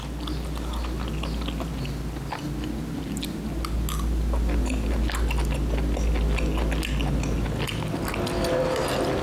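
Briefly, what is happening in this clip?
Close-up eating sounds of a person chewing spicy rabokki (ramyeon noodles, tteokbokki rice cakes and melted mozzarella), with many small wet mouth clicks, over a low steady hum.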